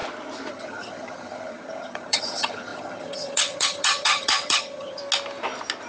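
Hand ratchet, extension and steel sockets clicking and clinking while oil pan bolts are worked loose. A few single sharp metallic clicks, with a quick run of about seven clicks a little past the middle.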